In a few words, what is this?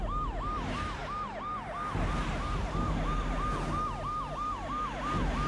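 siren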